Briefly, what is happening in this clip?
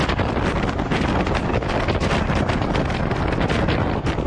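Heavy wind buffeting on the microphone of a motorcycle at highway speed, with engine and road noise underneath, at a steady level.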